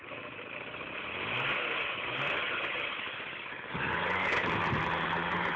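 Small two-stroke D6 moped engine catching suddenly and running loud and rough. About three and a half seconds in it picks up and settles into a steadier, higher-pitched running note.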